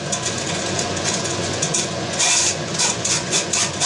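A spoon rubbing cooked blackcurrant pulp through a metal kitchen sieve: a run of wet, rasping scrapes, lighter at first, then louder at about three strokes a second from about halfway in.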